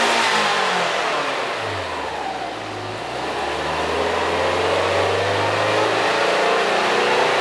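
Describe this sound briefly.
Subaru Impreza S-GT (GH8) 2.0-litre turbocharged flat-four, fully warmed up, revved with the car standing still and heard at the exhaust tip. The engine is held at raised revs that creep slowly upward.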